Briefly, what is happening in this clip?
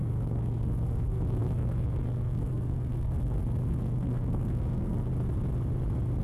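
Motorcycle engine accelerating.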